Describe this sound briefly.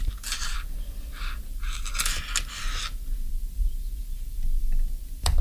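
Typing on a MacBook laptop keyboard.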